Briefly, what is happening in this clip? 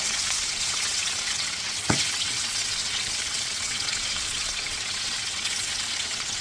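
Cornflour-coated chicken pieces deep-frying in hot oil in a pan, a steady sizzle.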